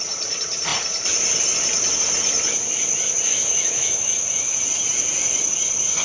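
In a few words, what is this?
insects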